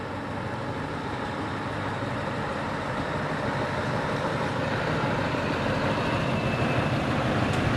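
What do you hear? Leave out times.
Scania R500 V8 diesel truck with a three-way exhaust driving past.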